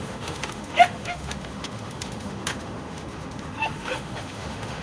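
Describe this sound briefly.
Dogs at play on wooden platforms: a few short dog yips.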